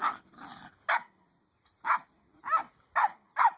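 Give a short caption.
Eight-week-old Great Dane puppies play-fighting, growling and barking at each other in a quick string of short calls.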